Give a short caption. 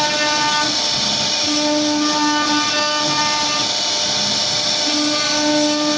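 CNC router spindle milling a relief flower into a wooden board.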